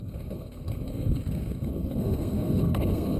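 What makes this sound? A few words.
wind noise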